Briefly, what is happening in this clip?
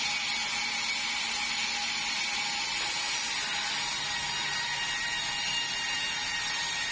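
Vertical band sawmill running steadily while sawing red meranti boards: a continuous whine from the blade and drive, with a few steady high tones over it.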